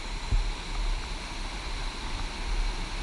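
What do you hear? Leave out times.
Running water rushing steadily, with a fluctuating low rumble of wind on the microphone.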